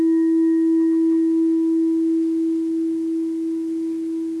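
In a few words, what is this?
bell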